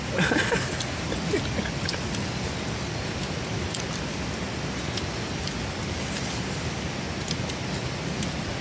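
A steady low background rumble with faint, sparse clicks and sticky smacks of fingers picking at the meat and rice on a cooked pig's head, and a brief louder mouth or handling sound just under half a second in.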